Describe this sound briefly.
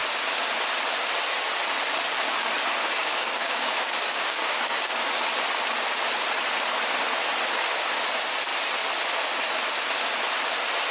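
Heavy rain falling steadily, an even hiss of countless drops with no thunder.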